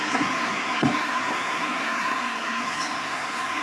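Open-bench PC switched on with the motherboard's onboard power button: a faint steady hum of its fans running, with one light knock about a second in.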